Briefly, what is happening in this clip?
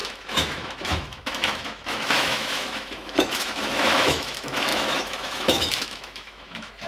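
Plastic wrapping crinkling and rustling as a car strut bar is unpacked by hand, with a few sharp knocks in between.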